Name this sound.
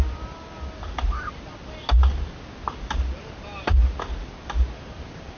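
axe chopping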